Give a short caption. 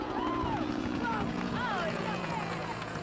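High, steady jet-turbine whine.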